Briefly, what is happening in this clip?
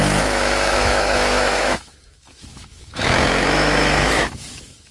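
Bauer 20V brushless compact reciprocating saw with a 9-inch Diablo pruning blade running in five short bursts as it cuts through thin saplings and brush.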